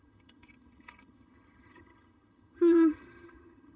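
A few faint small clicks and light handling noises, then a woman's short hummed "mm" about two and a half seconds in, the loudest sound.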